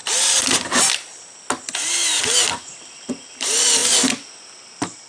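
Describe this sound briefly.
Cordless drill with a small bit drilling holes through the bottom of a plastic tough box, run in about a dozen short bursts with pauses between. Each whir rises and falls in pitch as the motor spins up and stops.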